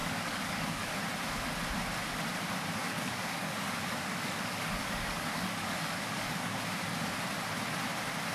Dovestone Reservoir, Oldham, UK - Flowing water
Zoom H1 - Water flowing down a stone chute into the main reservoir